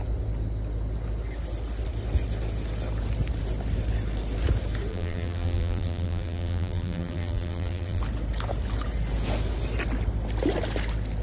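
Small spinning reel whirring steadily and high-pitched for several seconds while a hooked rainbow trout is played in, then splashing water over the last few seconds as the trout thrashes at the surface and is scooped into a landing net.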